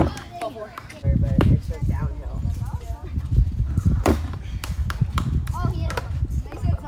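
Sharp knocks of wiffle ball play, about four of them, the loudest about four seconds in, over a low rumble and faint voices.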